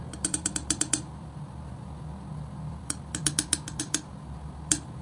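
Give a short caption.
Metal palette knife scraping and spreading thick wet acrylic paint, in runs of rapid sticky clicks that come and go in bursts, over a steady low hum.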